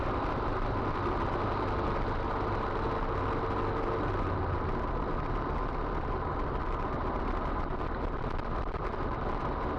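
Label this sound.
car engine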